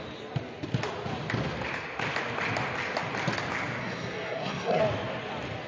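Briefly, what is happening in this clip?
Indoor volleyball play in a large hall: sharp ball hits and footfalls on the wooden court under players' voices calling out.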